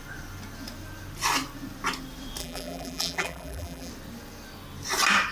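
Scattered soft handling noises from hands rolling sticky coconut ladoo mixture and setting the balls down in a pan: a few brief rustles and two light clicks, then one louder short rustling burst about five seconds in.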